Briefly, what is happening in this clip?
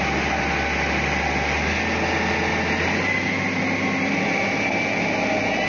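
Diesel dump truck engine running hard under load as the loaded truck is towed by rope up a rutted dirt track, a steady drone with a whine that shifts in pitch.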